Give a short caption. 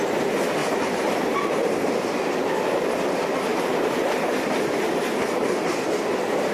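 A string of freight hopper cars rolling past at speed: steady rumble of steel wheels on the rails with repeated clickety-clack.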